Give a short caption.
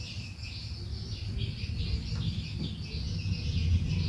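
Insects chirping steadily in a high pulsing band.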